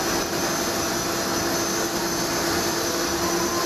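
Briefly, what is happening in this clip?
Metal lathe running with a steady machine hum.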